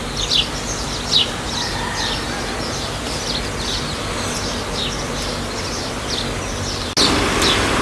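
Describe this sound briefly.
Outdoor garden ambience: small birds chirping repeatedly over a steady hum of insects, with a few sharp clicks. The background changes abruptly several times.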